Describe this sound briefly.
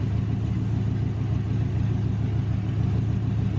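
Boosted pickup truck's engine idling steadily, heard from under the truck near its exhaust, with the newly fitted 4L80 automatic and 3200-stall torque converter in drive while the truck sits up on a lift.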